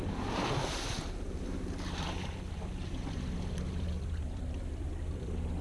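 Steady low wind rumble on the microphone, with waves washing against a rocky shoreline.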